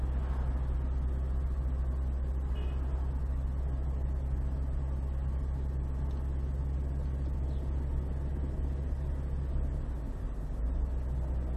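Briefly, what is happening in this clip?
Car engine and tyre noise heard from inside the cabin while driving on a city street: a steady low drone that dips briefly a few times.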